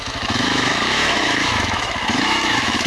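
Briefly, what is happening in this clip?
Beta RR 525 enduro motorcycle's single-cylinder four-stroke engine, heard from a camera mounted on the bike, its revs rising and falling again and again as the throttle is opened and closed.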